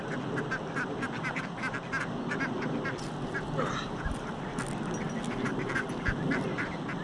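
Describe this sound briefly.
Waterfowl on a lake calling over and over, many short calls overlapping one another.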